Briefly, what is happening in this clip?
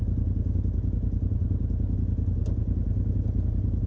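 Polaris RZR side-by-side engine idling steadily at about 1200 rpm while stationary.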